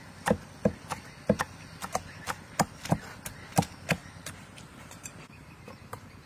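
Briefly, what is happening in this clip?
Kitchen knife chopping on a thick wooden chopping block.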